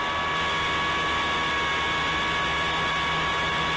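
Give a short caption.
Engine and propeller of a model airplane in steady flight, picked up by a camera on the airframe: a loud, constant whine with a few steady high tones over a rushing noise, distorted near full level.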